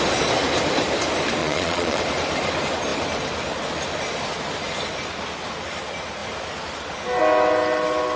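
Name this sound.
train horn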